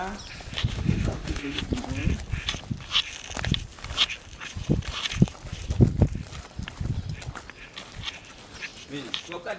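Footsteps on grass and gravel with handheld-camera bumps and handling noise, irregular thumps throughout, along with brief indistinct voices.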